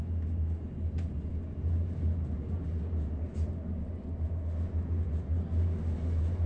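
Interior running noise of a Sheffield Class 399 Citylink tram-train under way: a steady low rumble from the running gear, heard from inside the passenger saloon.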